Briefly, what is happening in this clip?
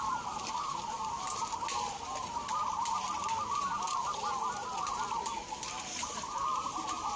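Many caged zebra doves (perkutut) cooing at once: a dense, continuous chorus of short, overlapping rolling coos.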